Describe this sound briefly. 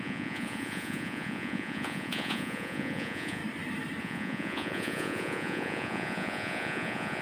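Gas wok burner running at full blast, a steady low rushing roar, with a few light clinks of metal cookware here and there.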